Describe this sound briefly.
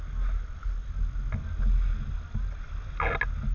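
Wind on the microphone and water rushing and splashing along a small boat's bow as it moves through open ocean swell, a steady low rumble.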